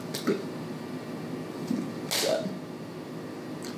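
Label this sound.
click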